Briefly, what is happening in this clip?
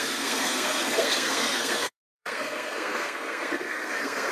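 Several Caterpillar hydraulic excavators working together, their diesel engines running under load with a steady mechanical din that swells and eases with the digging.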